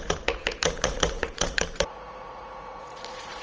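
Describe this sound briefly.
Raw eggs and vegetables being beaten briskly in a glass measuring jug.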